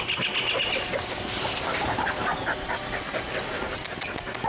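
A small bird's quick chirping trill in the first second, then outdoor noise with scattered clicks and rustles. A dog starts yelping and whining near the end.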